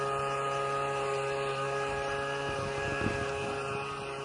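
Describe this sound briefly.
LEGO pinball machine running with a steady motor hum.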